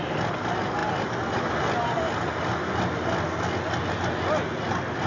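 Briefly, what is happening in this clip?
Pulling tractor's engine running at idle while hooked to the sled, under a background of people talking.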